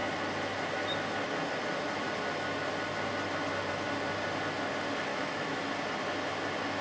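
AMC 1500H crankshaft grinder running steadily with an even hum and hiss, not cutting: the crankshaft is stopped while a main journal is measured with a micrometer.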